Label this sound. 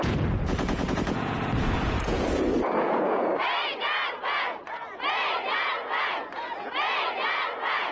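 gunfire, crowd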